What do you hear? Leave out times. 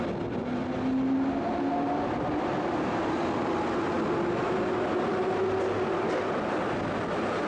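JR West 103 series electric train moving through the station: a steady rumble of wheels on rail under a motor whine that rises slowly in pitch as it gathers speed.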